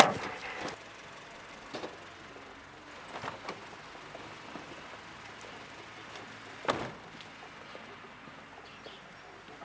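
Car door clunks: a loud one at the very start and another about seven seconds in, with a few smaller knocks between.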